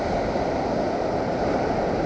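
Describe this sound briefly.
Ocean surf breaking and washing up the beach, a steady rushing noise, with wind blowing on the microphone.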